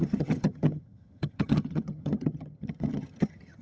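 A rapid, irregular series of clicks, taps and knocks from gear being handled and shifted on a bass boat's deck.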